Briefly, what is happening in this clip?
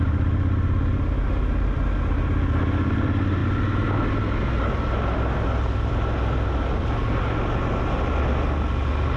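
Triumph Scrambler 1200 XE's parallel-twin engine running steadily on the move, its pitch drifting slowly up and down.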